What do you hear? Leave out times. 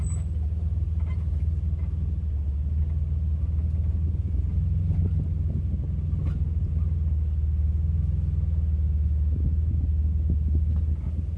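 Steady low rumble of a car on the move.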